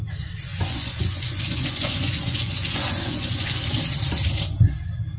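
Kitchen tap running into a steel sink while a wooden chopping board is rinsed under it. The water starts about half a second in, runs for about four seconds, then is turned off, followed by a sharp knock.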